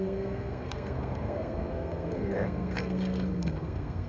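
A white paper takeout bag being handled and turned over, giving a few sharp paper crinkles, over a steady low hum and rumble.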